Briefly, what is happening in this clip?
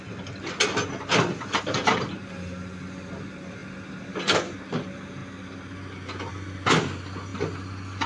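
Hydraulic rock breaker on a Komatsu excavator hammering a boulder in runs of rapid blows.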